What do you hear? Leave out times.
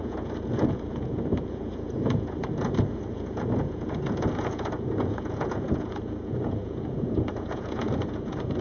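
Storm noise from a 55 mph gale: wind buffeting the microphone in gusts, with a constant patter of driving drops.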